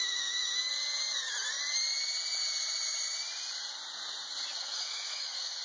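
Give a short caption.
Ryobi cordless drill with a tree-step bit boring into a tree trunk.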